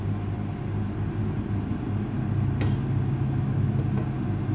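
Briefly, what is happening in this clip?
A metal slotted skimmer and tongs clinking a few times against an aluminium serving tray as rice and chicken are spooned onto it, over a steady low mechanical hum.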